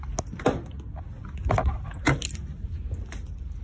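Half a dozen irregular sharp clicks and clattering knocks, the loudest bunched between about one and a half and two and a half seconds in.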